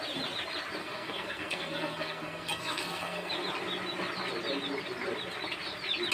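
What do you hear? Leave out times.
A metal spatula stirs thick vegetable curry in a metal pot, with a few sharp clinks against the pot.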